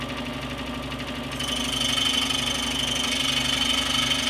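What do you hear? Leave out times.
Scroll saw running, its blade sawing steadily through a small wooden board.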